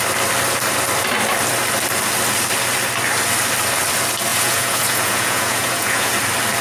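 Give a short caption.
Pork adobo frying and sizzling in a nonstick wok as its sauce cooks down, stirred with a spatula.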